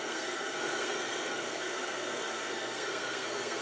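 Ghost box (spirit box radio) switched on and sweeping through radio stations in reverse, giving a steady hiss of static that starts suddenly.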